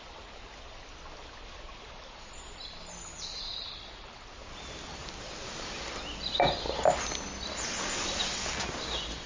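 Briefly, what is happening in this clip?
Birdsong: many short, quick chirps and twitters for most of the first two-thirds.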